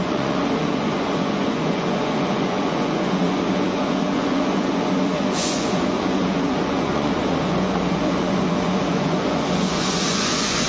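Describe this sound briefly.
Taiwan Railway R40 diesel locomotive drawing a passenger train along an underground station platform: a steady engine drone and rail noise echoing under the station roof.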